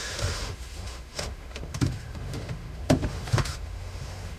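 Cordless drill-driver whirring briefly on a screw, its pitch rising and falling before it stops within the first second. Then a few sharp clicks and knocks of plastic dashboard trim being handled, the loudest about three seconds in.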